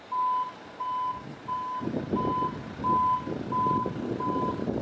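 A vehicle's reversing alarm beeping a steady single high tone, about one beep every 0.7 seconds, over a low, uneven rumble that grows louder about two seconds in.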